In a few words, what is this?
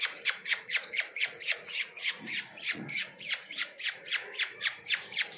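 chirping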